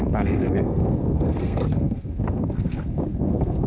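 Wind buffeting the microphone in a steady low rumble, over water sloshing and splashing as a person moves through river water.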